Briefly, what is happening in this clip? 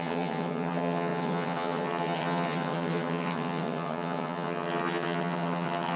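A pack of pure stock race cars racing, several engines heard at once, their pitches rising and falling as cars pass, with louder swells a few times as cars go by close.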